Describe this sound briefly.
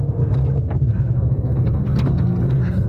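Small car driving along a rough unpaved street, heard from inside the cabin: a steady low engine and road rumble.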